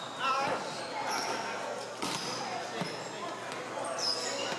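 Volleyballs being struck and bouncing on a wooden gym floor amid many voices, all echoing in a large gymnasium. Sharp ball impacts come at irregular moments, the loudest about two seconds in, with a few short high squeaks.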